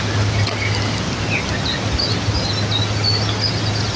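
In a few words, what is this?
bird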